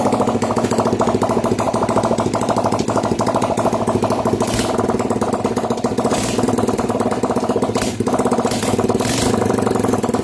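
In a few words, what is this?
motorcycle engine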